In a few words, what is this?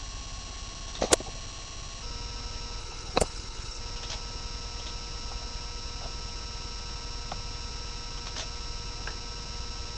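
electrical hum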